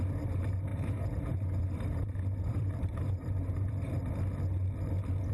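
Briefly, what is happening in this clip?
Loud, steady low rumble of a bicycle riding through city traffic, picked up by a seat-post-mounted GoPro Hero 2: road vibration and wind on the camera housing, with motor traffic running underneath.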